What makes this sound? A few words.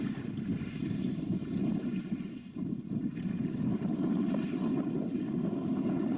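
wind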